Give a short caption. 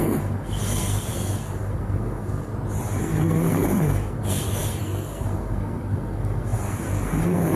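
A sleeping child snoring in slow, regular breaths.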